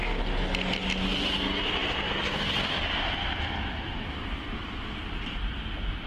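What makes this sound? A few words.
traffic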